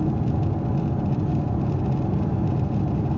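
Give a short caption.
Cabin noise aboard a Boeing 747-8i in flight: the steady rush of its four GEnx engines and the airflow, with a steady hum running through it.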